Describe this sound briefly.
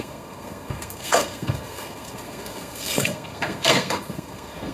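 Handling noise as a rider in a leather jacket and gloves climbs onto a parked motorcycle: a few soft knocks and rustles.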